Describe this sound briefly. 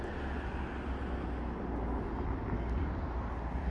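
Road traffic.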